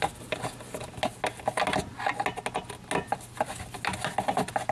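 Flat-blade screwdriver turning a screw into the whirlpool pump's control-box housing cover. Irregular small clicks and scrapes of the tool and hands on the housing, with a few louder clicks about two and three seconds in.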